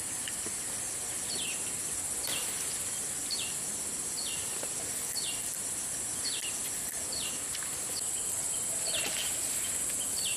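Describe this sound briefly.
Rural outdoor ambience: a steady high insect drone.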